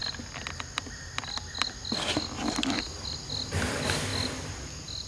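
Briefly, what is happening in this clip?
Insect chirping.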